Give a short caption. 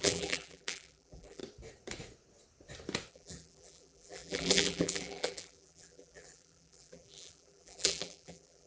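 Pen writing on the paper side of a peel pouch: faint scratching strokes in short, scattered bursts. A few louder rustles come from the pouch being handled.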